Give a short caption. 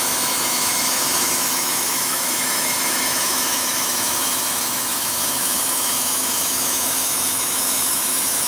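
Portable band sawmill running, its band blade cutting lengthwise through a large log as the saw head travels along it: a steady, even machine noise with faint steady tones.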